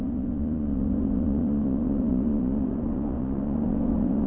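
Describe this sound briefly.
Kawasaki Ninja 400's parallel-twin engine through an Akrapovic carbon slip-on exhaust with the noise insert removed, heard from the rider's seat.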